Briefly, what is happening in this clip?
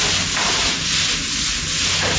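Paint roller rubbing up and down a plastered wall in repeated strokes.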